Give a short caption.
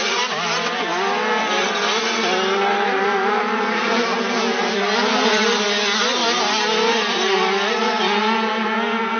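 Several 50cc two-stroke motocross bikes racing together. Their engines overlap, each one constantly rising and falling in pitch as the riders open and close the throttle.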